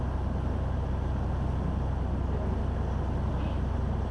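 A river tour boat's engine runs with a steady low drone, along with the rush of water past the hull.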